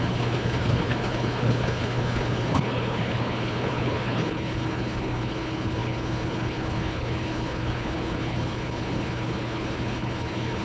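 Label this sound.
hammer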